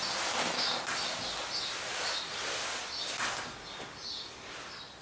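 Small birds chirping, many short high chirps in quick succession, with two sharp clicks, one about half a second in and one past the middle.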